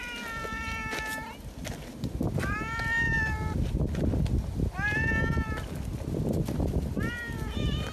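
Free-roaming cats meowing in greeting: a run of about five drawn-out meows, the first and longest lasting over a second, with low scuffing and rustling underneath.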